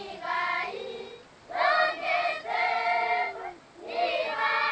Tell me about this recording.
…all get up for the anthems… first the Zimbabwe national anthem… then, what I gather, might be a special anthem of the BaTonga… …we are witnessing an award ceremony at Damba Primary School, a village in the bushland near Manjolo… the village and guest are gathered under the largest tree in the school ground…